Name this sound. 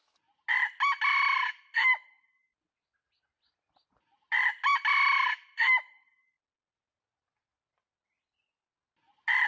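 junglefowl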